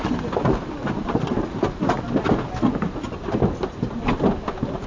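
Footsteps on a wooden boardwalk: an irregular run of hollow knocks from people walking on the boards.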